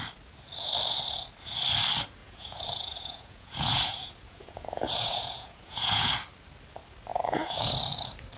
Sound effects > Human sounds and actions
#0:02 snore